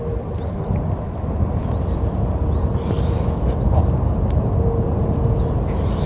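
Domestic goose hissing with its beak open, two short hisses of about half a second each, about two and a half seconds in and near the end. A small bird chirps at intervals over a steady low rumble.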